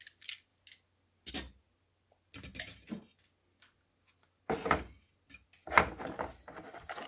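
Hands handling plastic 3D-printer filament and a black plastic part: irregular short scrapes and light clicks, then a longer rustle in the second half.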